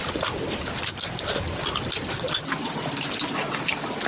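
Close-up eating sounds: biting into a piece of fried fish, then chewing rice and fish curry eaten by hand. Irregular crisp clicks and wet mouth smacks.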